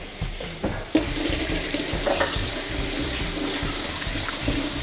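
Raw steak sizzling on a hot ridged cast-iron grill pan, a steady hiss that grows louder a little under one and a half seconds in.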